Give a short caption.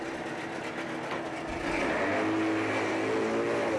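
Two-cylinder two-stroke engine of a 1988 Evinrude 30 hp tiller outboard running in a test tank.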